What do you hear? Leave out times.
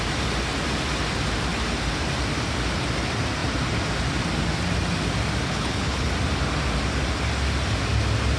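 Steady downpour of rain, an even hiss.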